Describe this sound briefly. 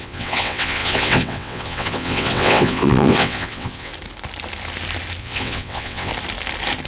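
Hands kneading and squeezing thick slime mixed with clay: a steady sticky crackling and squishing with many small pops.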